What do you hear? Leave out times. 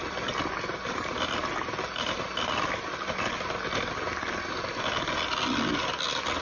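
Electric hand mixer running at low speed, its beaters working flour into a butter and egg batter, with steady motor noise and many short clicks and rattles.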